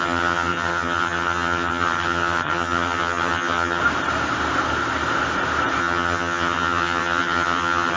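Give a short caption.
Fishing boat's engine running steadily underway: a low, throbbing drone under the even rush of the churning wake.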